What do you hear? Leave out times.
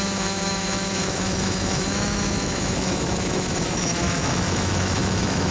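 DJI F-550 hexacopter's electric motors and Graupner e-props buzzing in flight, heard from a camera mounted on the frame.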